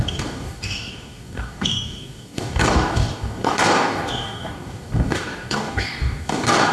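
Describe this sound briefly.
A squash rally.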